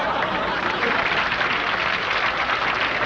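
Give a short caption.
Audience laughing and applauding steadily after a punchline.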